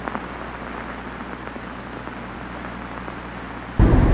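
Steady hiss like static, with a few faint ticks. About four seconds in, a loud low rumble cuts in suddenly.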